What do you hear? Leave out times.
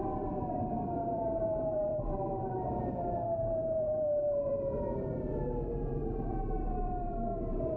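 GEC Alsthom GTO VVVF inverter and traction motors of a Seoul Metro 8000 series train whining in several tones that fall steadily in pitch as the train slows.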